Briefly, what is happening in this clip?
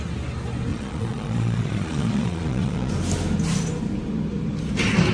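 A pen scratching along a steel ruler on paper and the ruler sliding into place.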